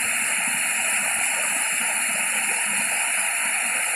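A small waterfall pouring down a rock face into a pool: a steady rush of falling water.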